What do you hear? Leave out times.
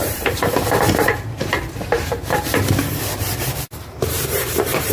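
Steel wool scrubbing a metal couscous steamer pot in quick, irregular rubbing strokes, working off stains loosened by a homemade cleaning mixture.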